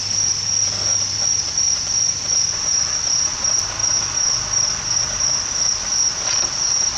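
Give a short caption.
Insects calling in the evening.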